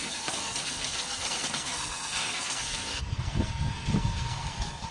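Sawmill machinery running: a steady hiss-like mechanical noise with a faint steady whine. About halfway through, the high noise drops away suddenly, leaving a low, uneven rumble.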